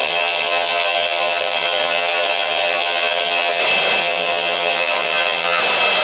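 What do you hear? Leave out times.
O-gauge three-rail model trains running on the track: a steady whir of motors and wheels on rail.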